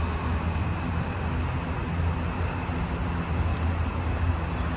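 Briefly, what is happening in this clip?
Steady low rumble of distant city traffic, a continuous drone with no separate events.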